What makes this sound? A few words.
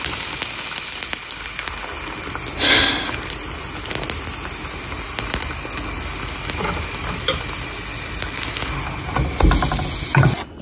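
knife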